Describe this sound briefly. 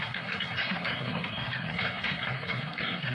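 Laboratory platform-lowering machinery running, a steady mechanical rattling and grinding over a low hum.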